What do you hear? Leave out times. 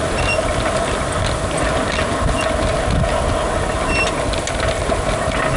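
G-scale garden railway train running, heard from a camera riding on it.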